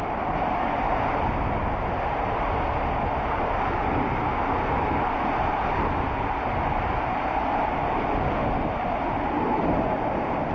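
Steady rushing and rumbling of water and a rider sliding down a water slide.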